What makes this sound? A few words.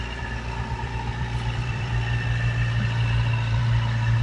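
engine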